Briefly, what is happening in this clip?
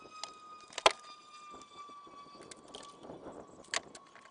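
Sharp clicks and metallic rattles of a tape measure being pulled out and snapped back.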